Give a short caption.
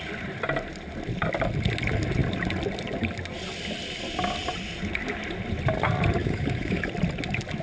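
Scuba diver breathing through a regulator underwater.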